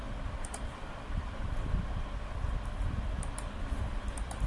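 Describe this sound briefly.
Computer mouse clicking, a few quick pairs of faint clicks, over a low steady background rumble.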